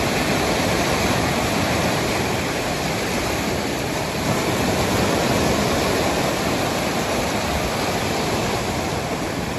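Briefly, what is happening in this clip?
Small ocean waves breaking and washing up the shore.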